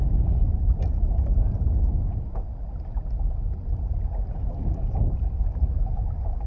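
Uneven low rumble of wind buffeting the microphone on an open fishing boat, with a few faint clicks.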